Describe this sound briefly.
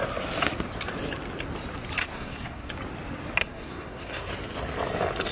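Eating sounds: spoons clicking and scraping against bowls and a pot, with some chewing.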